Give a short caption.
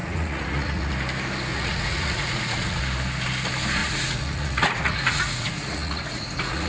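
Diesel excavator engine running steadily, with a few sharp knocks and scrapes as the bucket digs into a pile of crushed stone.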